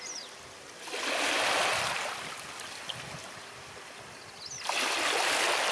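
Small waves washing onto a pebble shore: two swells of splashing water about four seconds apart, with a quieter wash between them and a couple of faint, short, high chirps.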